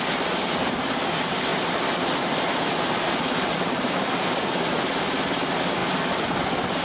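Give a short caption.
Helicopter's turbine engines and main rotor running loudly as it lifts off from the helideck into a hover.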